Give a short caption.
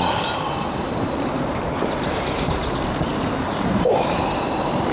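Woodland ambience: small birds chirping in quick high runs over a steady background hiss.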